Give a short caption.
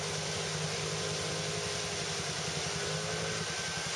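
ATV engine running under heavy load while the quad is bogged nearly to the seat in a deep mud hole, its revs rising and falling as it is worked through the mud.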